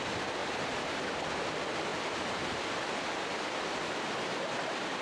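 Steady, even hiss of outdoor background noise, with no bird calls.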